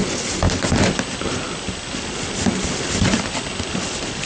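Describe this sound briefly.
Fingernail scratching and picking at the edge of a cardboard model-kit box to free a sealing security tab, with a few sharp clicks and taps scattered through.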